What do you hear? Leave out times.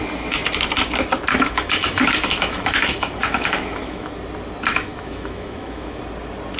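Typing on a computer keyboard.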